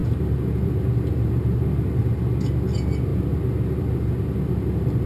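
Steady low hum of room tone in a small wooden workshop, with a few faint light clicks about two and a half to three seconds in.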